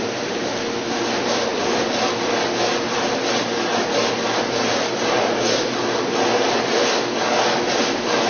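A hand tool rubbing and scraping on a piano's wooden inner rim in quick, evenly repeated strokes, cutting the bevel where the soundboard joins the rim.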